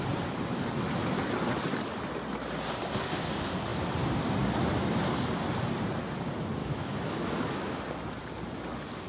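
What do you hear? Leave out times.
Sea waves washing in and breaking over rocks along the shore.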